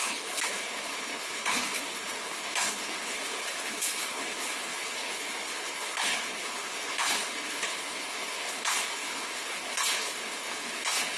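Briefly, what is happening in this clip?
Machete blows chopping into a standing green bamboo culm, each a sharp crack.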